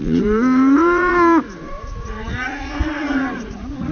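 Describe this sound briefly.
Cattle mooing: two long calls.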